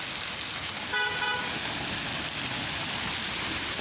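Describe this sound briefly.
Heavy rain falling steadily on a flooded street.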